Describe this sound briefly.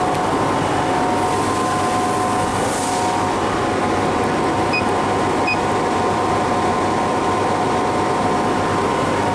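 CO2 laser cutting machine running: a steady whir of its fans and air pumps with a constant hum tone.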